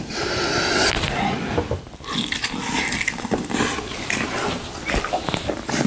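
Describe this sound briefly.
Close-miked eating sounds of a man chewing and biting seafood boil dipped in butter sauce, with many irregular sharp clicks.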